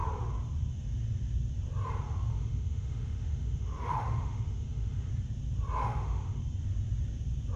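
A man's heavy breaths during dumbbell deadlifts: one short, forceful breath about every two seconds, five in all, keeping time with the reps, over a steady low hum.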